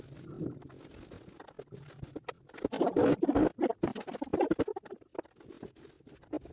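Paintbrush scratching and dabbing paint onto a ceiling in quick, irregular strokes. The sound is loudest and busiest about two and a half to three and a half seconds in.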